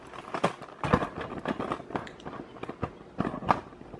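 Irregular scuffling and light knocks of dogs scrambling about in play, loudest about three and a half seconds in.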